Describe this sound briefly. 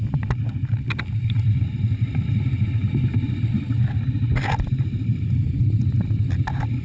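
Underwater scooter's motor running steadily with a low hum.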